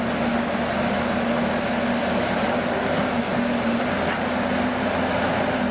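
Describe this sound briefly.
Sumitomo SH300 30-ton tracked excavator's diesel engine running steadily under work while the machine grades soil, its pitch dipping slightly now and then.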